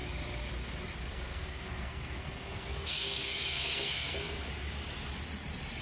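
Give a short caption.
Chiltern Railways Class 172 diesel multiple units pulling out and passing close by, with a steady low diesel rumble.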